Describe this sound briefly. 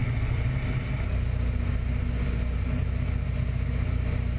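Open-cockpit biplane's radial engine running steadily in flight, with wind noise.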